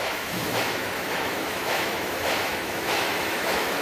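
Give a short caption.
CNC steel-plate cutting machine running through a cut, a loud steady hiss and rumble that dips briefly a few times.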